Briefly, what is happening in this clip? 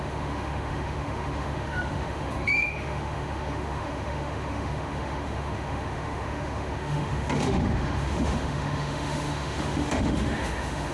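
Mack LR rear-loader garbage truck running at idle.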